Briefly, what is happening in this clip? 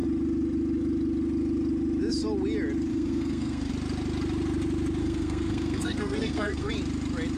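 Turbocharged Honda D16 four-cylinder engine idling steadily with the radiator open while the cooling system is burped of air.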